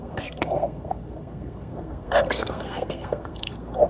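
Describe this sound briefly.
A girl whispering close to the phone's microphone in short breathy bursts with pauses, with scattered sharp clicks.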